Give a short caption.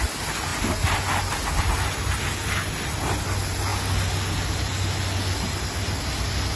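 Garden hose spraying a steady jet of water onto a dog and the grass around it, a continuous rush of water.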